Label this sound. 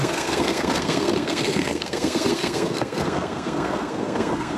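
vehicle engine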